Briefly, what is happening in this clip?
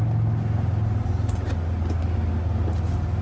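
Trading cards being handled and sorted on a table: a few faint clicks and taps.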